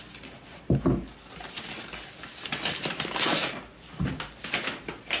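Scissors snipping through a kraft paper mailer envelope, then paper crinkling and rustling as a cardboard comic mailer is pulled out, with two dull thumps, one about half a second in and one just past the middle.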